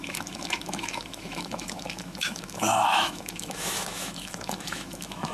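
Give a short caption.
A person eating hot pot close to the microphone.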